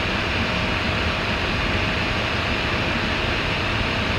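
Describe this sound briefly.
Steady background hiss with a faint constant hum.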